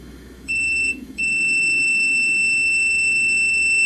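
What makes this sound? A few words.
multimeter beeper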